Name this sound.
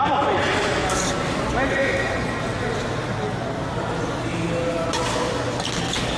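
badminton racket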